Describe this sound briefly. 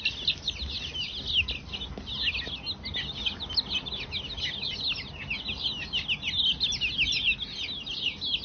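A flock of young chicks peeping steadily: many short, high peeps overlapping in a continuous chorus.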